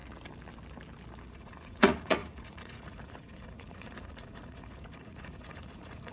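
Pot of vegetable broth simmering on the stove, a steady bubbling hiss, with two sharp knocks about a third of a second apart a third of the way in.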